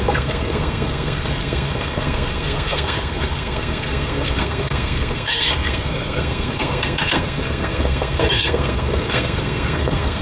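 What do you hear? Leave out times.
A utensil stirring in a stainless steel pot, knocking and clinking against its side about a dozen times at uneven intervals.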